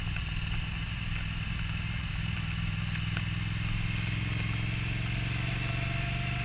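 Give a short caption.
Triumph Thruxton RS 1200cc parallel-twin engine running under way through its standard road-legal exhaust, heard from on the bike.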